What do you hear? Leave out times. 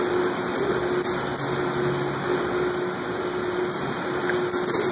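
A kitten batting a toy mouse that dangles from a cat tree: a scatter of short, high jingles, a few at a time, over a steady low hum.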